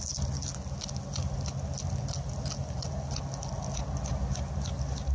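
A grey cat chewing on a freshly caught rabbit, short sharp clicks of its bites about three a second over a low rumble.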